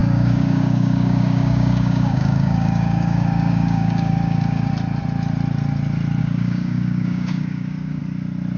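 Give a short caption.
The small single-cylinder engine of a Billy Goat walk-behind core aerator running steadily as the machine is pushed across turf, its level swelling and dipping a little, with a few sharp clicks.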